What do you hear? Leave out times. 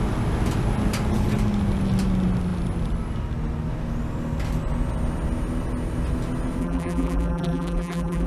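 Seat Leon race car's engine under hard acceleration, climbing in pitch and dropping back at each upshift, about four gear changes.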